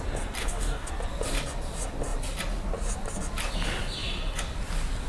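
Marker pen writing on a whiteboard: a run of short, irregular scratchy strokes, with a brief squeak about four seconds in.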